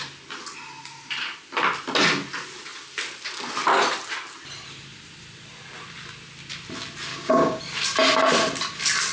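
Hand tools and metal parts clinking and clattering as they are picked up and set down. It is an irregular string of sharp clanks, and several near the end carry a short metallic ring.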